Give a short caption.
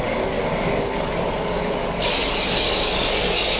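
Class T478.3 'Brejlovec' diesel locomotive idling with a steady rumble.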